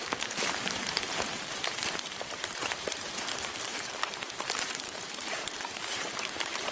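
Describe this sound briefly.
Steady rain falling in woodland, with many separate sharp drop taps on wet leaves.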